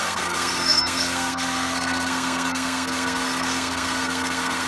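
Ram 1500's 3.6L Pentastar V6 running at a steady raised idle of about 1,800 rpm just after starting, heard from inside the cab. A single click about a second in.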